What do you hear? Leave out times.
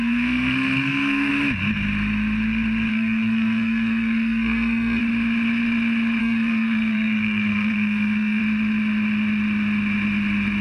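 Single-cylinder four-stroke engine of a YCF 125cc pit bike, heard from a camera mounted on the bike.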